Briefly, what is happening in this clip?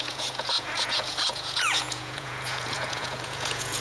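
Standard poodle puppy nursing on its mother: wet suckling clicks and smacks.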